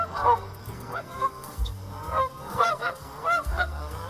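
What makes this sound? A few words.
animal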